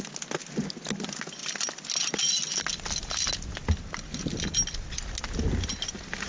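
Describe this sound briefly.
Metal climbing gear jangling and clinking as a carabiner is handled and clipped with gloved hands, with scattered sharp clicks throughout.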